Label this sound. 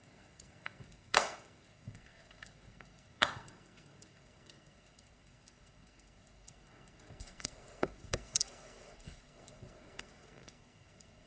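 pocket watch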